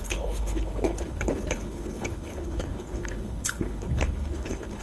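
Close-miked chewing of a soft boiled khinkali dumpling, with wet, sticky mouth clicks at an uneven pace.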